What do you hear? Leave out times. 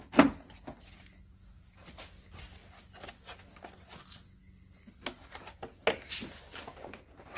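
Irregular clicks, knocks and rubbing from hands moving plastic wiring harnesses and their clips in a car's engine bay.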